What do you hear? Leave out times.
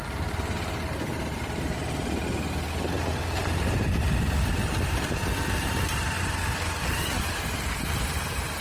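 A moving vehicle's engine and road noise.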